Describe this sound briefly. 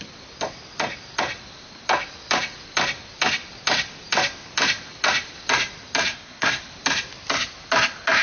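Hammer driving a nail into a wooden beam.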